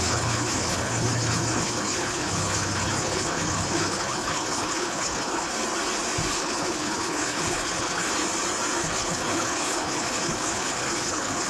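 Robot vacuum cleaner running, a steady whirring noise of its fan and brushes; a low hum under it breaks off about four seconds in.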